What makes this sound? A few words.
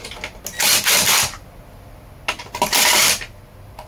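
cordless screwdriver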